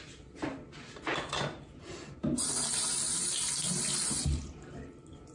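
Bathroom sink tap turned on and left running for about two seconds, then shut off. A few light knocks of small items being handled come before it.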